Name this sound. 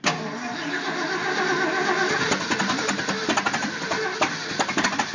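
car engine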